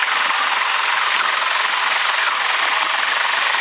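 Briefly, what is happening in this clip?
Grumman light single-engine plane's piston engine and propeller running at low taxi power, heard inside the cabin as a steady, even hissing drone.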